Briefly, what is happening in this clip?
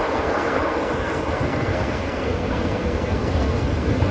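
A train running on the tracks.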